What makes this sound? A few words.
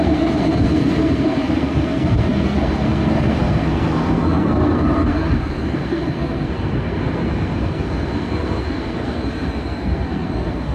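tram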